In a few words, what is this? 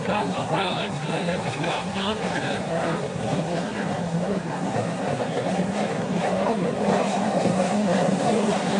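race car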